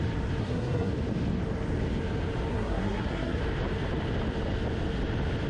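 Tour boat under way at cruising speed: its engine running with a steady hum, mixed with the rush of water from the foaming wake and wind on the microphone.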